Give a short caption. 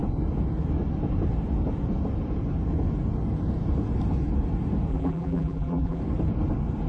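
Steady low rumble of a moving car, heard from inside: road and engine noise with no break or change.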